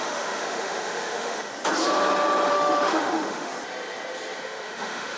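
Workshop background noise, then a small motor whines steadily, starting abruptly about one and a half seconds in and dying away about a second and a half later.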